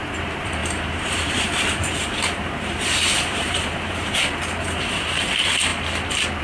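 Sarees and their packaging being handled and moved about: a rustle of cloth and wrapping with several sharp clicks and taps, growing busier in the second half.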